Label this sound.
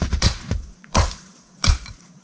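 axe and saw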